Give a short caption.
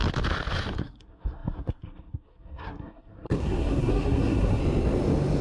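Dirt bike engine running at a steady cruising speed under the rider.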